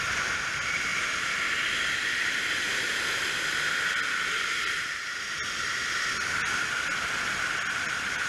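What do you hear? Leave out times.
Freefall wind on a skydiver's camera: after a short stretch of aircraft noise at the open door.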